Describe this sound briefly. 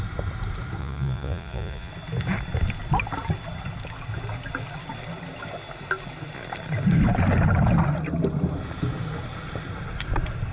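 Scuba regulator breathing heard underwater through a camera housing.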